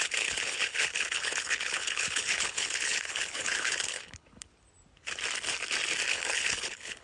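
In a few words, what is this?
rattling call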